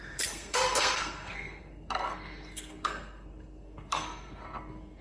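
Metal spoon clinking against a ceramic soup bowl as soup is scooped out: about six separate clinks, some with a short ring.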